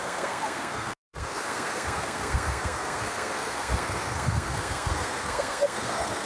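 Steady rushing of a waterfall, with the sound cutting out completely for a moment about a second in.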